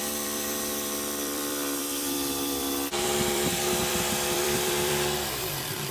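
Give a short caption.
Hitachi circular saw cutting plywood, its motor whining steadily under load.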